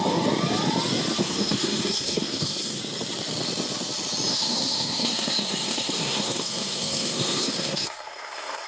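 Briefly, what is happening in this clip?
Bandsaw running and cutting curves through thick wooden blanks, a steady loud noise of the blade in the wood.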